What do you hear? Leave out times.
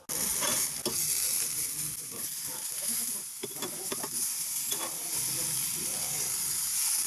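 Soft squelching clicks of gloved hands pressing raw ground beef flat on a wooden board.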